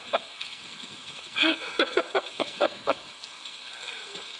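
Steady rain falling. About one and a half seconds in, a person's voice gives a quick run of short sounds lasting about a second and a half.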